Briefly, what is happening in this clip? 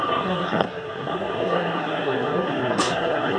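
An engine running steadily, with a thin, steady high whine above its rumble.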